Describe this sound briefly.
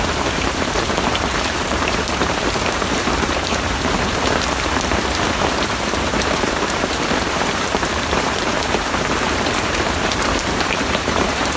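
Steady rain falling on the forest, a steady hiss with scattered sharp drip ticks.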